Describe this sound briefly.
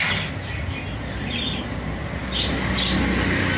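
Budgerigars chirping and chattering in short bursts.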